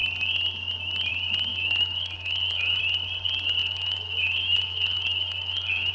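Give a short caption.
Chorus of many frogs calling together, a dense, high-pitched trilling that runs on without a break, over a steady low hum.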